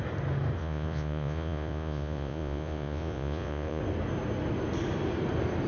empty space under the S-Bahn tracks, Aporee workshop
radio aporee sound tracks workshop GPS positioning walk part 5, Alexanderplatz station
Berlin, Germany, 1 February 2010